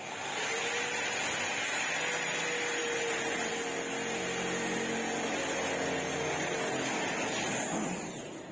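Handheld electric drill starting suddenly and running steadily with a whine for about eight seconds, then fading away.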